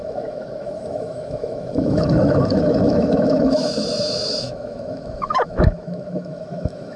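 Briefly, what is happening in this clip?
Scuba breathing heard underwater.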